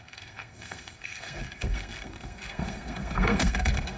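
Handling noise of someone climbing into a car's driver's seat: rustling, low bumps and scattered knocks, with one sharp loud knock about three and a half seconds in.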